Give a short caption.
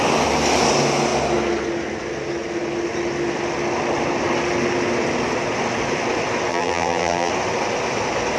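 Road traffic passing close by.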